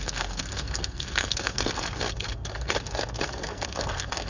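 Snack packet crinkling and rustling as it is handled and opened, a dense run of small crackles throughout.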